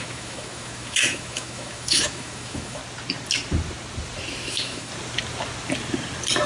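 A person biting and chewing a raw lemon wedge, with scattered short wet smacks and sucking sounds from the mouth. A louder, fuller mouth sound comes near the end.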